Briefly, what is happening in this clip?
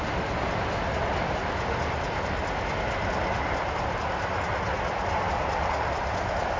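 Steady rolling noise of an intermodal freight train's cars passing, steel wheels running on the rails.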